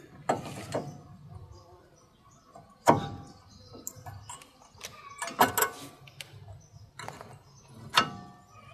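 New brake pads being pushed into the spring clips of a front brake caliper bracket: a few sharp metal clicks and clacks, the loudest about two and a half, five and a half and eight seconds in.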